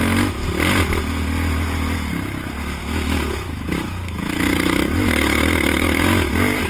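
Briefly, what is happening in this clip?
ATV engine running hard over a rough dirt trail, rising and falling as the throttle is worked, heard from a camera mounted on the quad. Scraping and clattering from the machine over the ground run under it.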